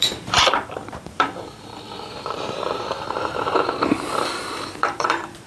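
Light metal clinks, then a steady scraping slide lasting about four seconds as the axle tube of a Porsche 356 transaxle is drawn off its axle shaft, with a few more clinks near the end.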